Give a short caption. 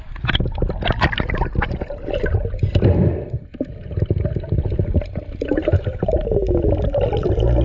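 Water gurgling and sloshing around an underwater action camera, with a deep rumble and frequent irregular knocks and surges as the camera is moved through the water.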